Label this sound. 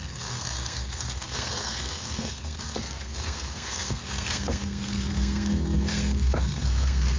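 plastic packaging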